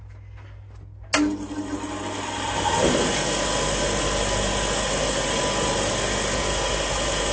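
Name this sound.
bench grinder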